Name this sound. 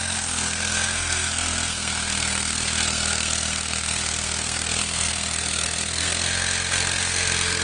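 paddy weeder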